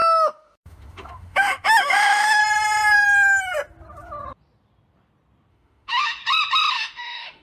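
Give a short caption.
Roosters crowing one after another, four crows from different birds, each a long drawn-out cock-a-doodle-doo, the third shorter than the rest.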